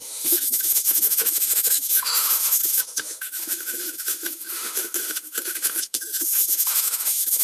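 Stiff gun-cleaning bristle brush scrubbing the inside of a pump-action shotgun's receiver in quick back-and-forth strokes, working solvent into oxidation.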